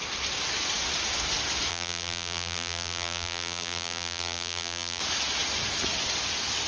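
Steady rain falling and pattering on surfaces in an even hiss.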